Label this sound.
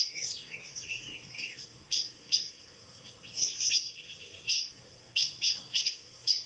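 songbird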